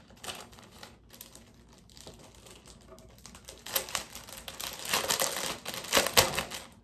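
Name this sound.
plastic bag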